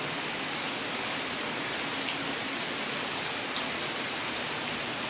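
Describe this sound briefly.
Steady rain falling through woodland trees, an even hiss with an occasional faint drop tick, its low end cut by a high-pass filter.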